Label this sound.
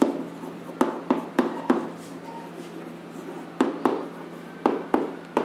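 chalk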